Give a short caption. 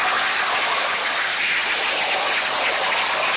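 CNC plasma table's torch cutting a metal sheet.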